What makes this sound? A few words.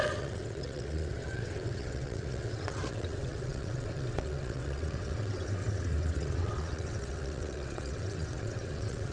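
water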